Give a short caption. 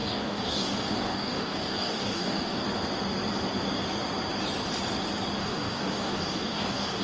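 Steady insect chorus, a continuous high buzzing at several pitches over a low background hum, with a few short bird chirps.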